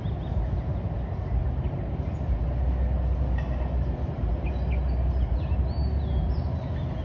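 Birds chirping and calling in short rising and falling notes over a steady low rumble of distant city traffic, with a sharp click near the end.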